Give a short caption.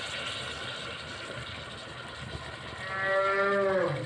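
Chicken sizzling and hissing in a wok as water is added to the fry.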